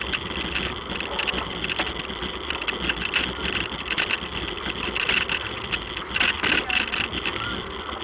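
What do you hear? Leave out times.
Bicycle rolling over rough, cracked pavement, picked up by an action camera riding on the bike.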